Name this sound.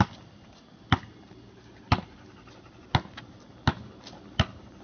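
basketball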